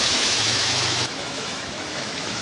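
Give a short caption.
Floodwater sloshing and splashing as people wade and a scooter is pushed along a flooded street, over a steady rush of moving water.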